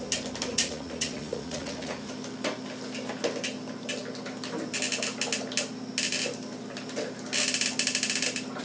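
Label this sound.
goat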